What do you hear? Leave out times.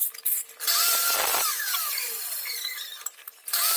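Handheld electric marble cutter running with a high whine and cutting through marble tile, in several stretches broken by short pauses.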